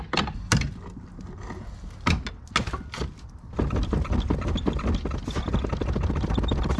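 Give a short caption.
Metal clicks and knocks of hand tools working on an OMC sterndrive outdrive as it is unbolted and worked loose from the boat.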